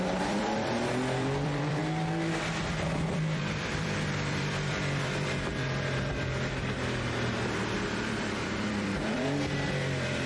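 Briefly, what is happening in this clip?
Sports car engine pulling hard.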